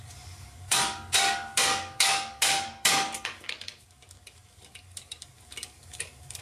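Five hammer blows on a Vessel 2500 impact driver, about two a second, each with a short metallic ring, as the driver is struck to break a stuck JIS brake rotor screw loose on a Honda. Faint clicks of the tool being handled follow.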